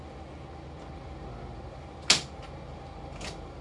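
One sharp snap about two seconds in, from hand work with a tool on the wire stitches along the plywood hull's edge, over a steady low hum.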